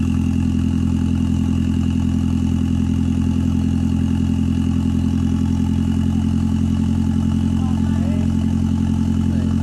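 Off-road 4x4 engine running steadily at idle with an even low pulse, and a thin high whine held above it. The truck is stuck in deep mud and water that it cannot drive out of.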